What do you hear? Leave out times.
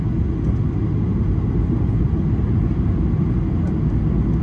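Steady low roar of a Boeing 737-800's CFM56-7B engines and airflow, heard from inside the passenger cabin.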